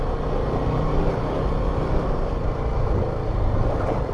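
Royal Enfield Himalayan 450's single-cylinder engine running steadily while riding, mixed with the rumble of its tyres on a gravel track.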